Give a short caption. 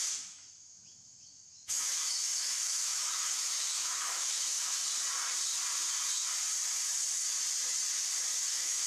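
Glass-bead blast cabinet blasting an injection pump housing.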